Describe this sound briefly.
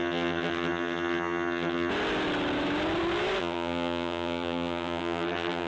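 Brushless motors and propellers of a 250-size FPV racing quadcopter, heard from its onboard camera: a loud buzzing whine whose pitch rises and falls with the throttle.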